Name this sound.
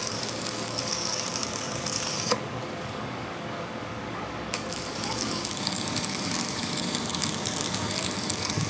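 metalworking tool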